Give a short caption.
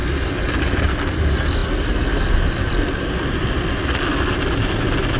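Wind rushing over the microphone with steady rolling noise during an electric unicycle ride behind an RC car.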